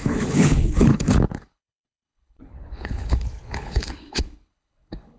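Rustling of a jacket and gloves and small clicks of a metal hook and clip as hands rig a pike tip-up line. The noise twice cuts off to dead silence.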